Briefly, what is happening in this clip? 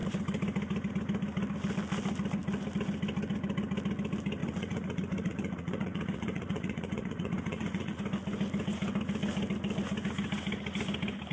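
Kawasaki Vulcan 800 V-twin running steadily through Vance & Hines Straight Shots pipes with the baffle plugs removed, giving a loud, open exhaust note.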